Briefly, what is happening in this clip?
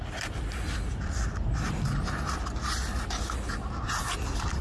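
Hands working a Mini convertible top's rear channel: irregular scrapes, rubbing and small plastic clicks as a trim part is worked out of its groove.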